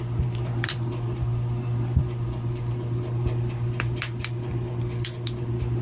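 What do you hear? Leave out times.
Scattered sharp clicks and light taps as fingers press the edges of a Vivo Y91 smartphone's newly fitted screen down into its plastic frame, over a steady low hum.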